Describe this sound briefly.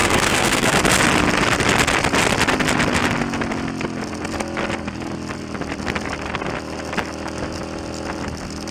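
Suzuki SV650's 645 cc V-twin with an aftermarket Delkevic exhaust, heard onboard, accelerating and slowing as the bike laps the track, its note rising and falling.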